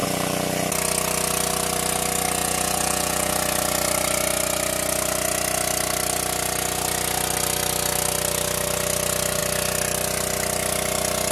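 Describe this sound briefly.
Engine of a large water pump running steadily, with an even, low pulsing throb.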